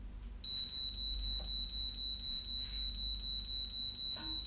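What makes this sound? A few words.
alarm buzzer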